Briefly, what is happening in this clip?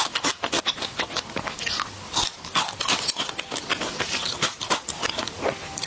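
Close-miked mouth sounds of chewing and crunching chocolate candies.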